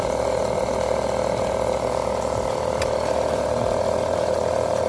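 Suzuki 9.9 hp four-stroke outboard engine (327 cc twin) running with a rough, rapidly pulsing note that jumps higher in pitch just as it begins, then holds steady at the raised speed.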